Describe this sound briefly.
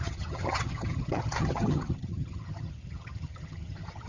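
Hands splashing and squelching in shallow muddy water as a catfish is grabbed and lifted out, in irregular bursts of sloshes and wet slaps with short lulls between them.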